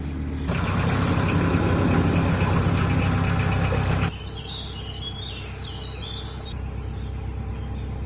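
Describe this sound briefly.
Small birds singing and chirping.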